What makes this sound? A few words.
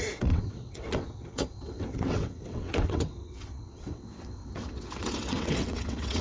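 plastic bag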